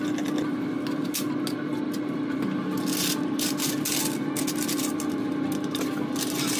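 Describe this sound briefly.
Metal spoon scraping and clinking against a stainless mesh sieve and bowl as wet asparagus pulp is pressed and scraped out.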